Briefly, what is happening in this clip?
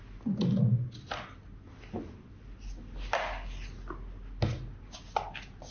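Slippers and shoes being handled and set down on a wooden shoe bench and the floor.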